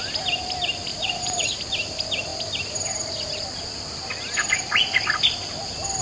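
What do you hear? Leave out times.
Lakeside chorus of crickets and frogs.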